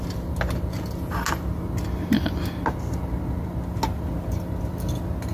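Small metallic clicks and ticks from an accelerator cable's end fitting being handled and worked free from the throttle linkage on an Isuzu 6HH1 diesel engine. There is one sharp click about 1.3 seconds in, followed by a few lighter ones.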